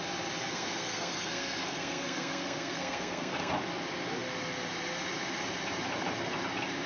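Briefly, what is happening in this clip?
Kobelco SK200 excavator's diesel engine running steadily, an even continuous noise with a few faint clicks, on freshly repaired common-rail injectors.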